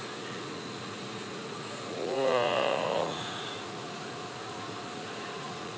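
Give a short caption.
Steady hum and hiss of aquarium equipment and store ventilation in a pet-store fish aisle.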